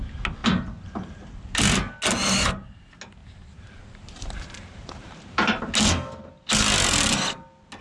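DeWalt 20V XR brushless cordless impact gun hammering bumper bolts loose with an 18 mm socket, in four short bursts: two about one and a half seconds in and two more near the end. Light clicks and clatter of the socket come between the bursts.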